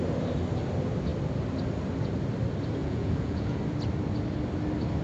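Steady low rumble of city traffic, with a faint steady hum and a few faint high chirps.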